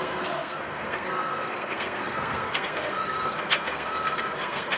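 Reversing alarm of an airport ground-service vehicle, a single high beep repeating about once a second, over a steady background hum of the apron.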